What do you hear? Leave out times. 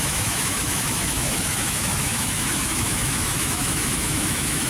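The Falls of Falloch waterfall rushing: a loud, steady, even noise of falling water that does not change.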